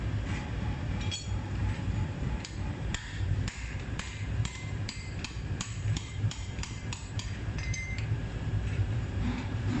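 Hand hammer striking a Muller Swedish carpenter broad-axe blank held in tongs on an anvil. A quick series of sharp, ringing blows starts about a second in and stops near the end, at roughly two to three a second, over a steady low rumble.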